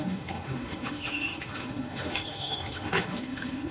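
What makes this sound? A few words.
cutlery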